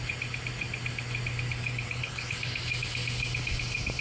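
Malfunctioning hard drive running with its cover off: a fast, even ticking at about ten a second from the read/write head arm, over the steady hum of the spinning platters.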